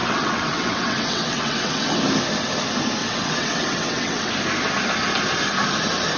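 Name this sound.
shower spray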